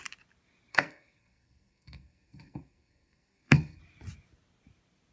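Sharp knocks and clicks of measuring cups being handled and set down on a wooden cutting board. There is a sharp knock about a second in, a few softer thumps after it, and the loudest knock near four seconds, followed by a lighter click.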